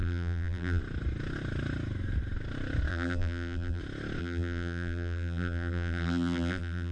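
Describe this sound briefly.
Racing ATV engine revving up and down without a break as it is ridden hard over rough off-road ground, heard from on board. Frequent rattles and knocks from the machine run through it.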